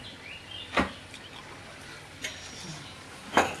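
Steel spoon clinking against a steel plate while eating rice gruel: one sharp clink about a second in, a fainter one midway, and another sharp clink near the end.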